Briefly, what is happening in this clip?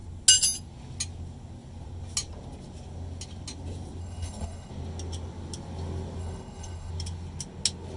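Socket ratchet clicking in quick runs as a ground-wire bolt on the truck's frame is turned out.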